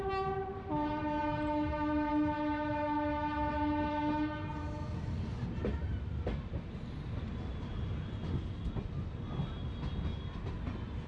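The train's electric locomotive horn sounds twice in a row: a brief higher note, then a lower note held for about four seconds. Underneath runs the steady rumble and clickety-clack of the coaches on the rails, with a sharp clack at the very start.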